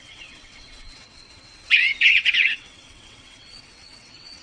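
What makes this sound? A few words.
bird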